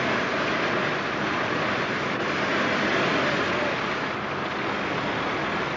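Sawmill machinery running with a steady mechanical noise, and a couple of sharp knocks near the end.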